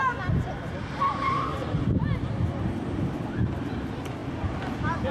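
Sideline spectators shouting encouragement in short calls, a few seconds apart, over a steady background of outdoor noise.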